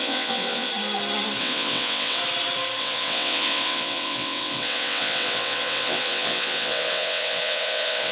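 Table-mounted electric router running steadily while a wooden strip is fed along the fence, the bit cutting a groove along its length.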